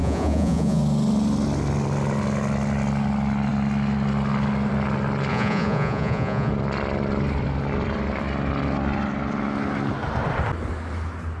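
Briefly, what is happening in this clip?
Diesel semi-trucks descending a steep mountain grade on their engine brakes (jake brakes), a loud steady low drone with cars passing.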